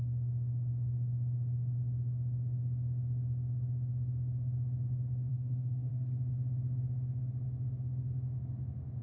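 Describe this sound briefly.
Steady low drone of road and tyre noise heard inside a moving car's cabin on a wet highway.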